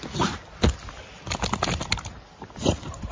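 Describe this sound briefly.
A Labrador retriever rolling and wriggling on its back in grass, giving a string of short squeaking noises among the rustle of its body on the turf.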